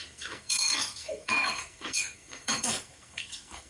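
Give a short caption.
Metal chopsticks clicking and clinking against bowls and the pot.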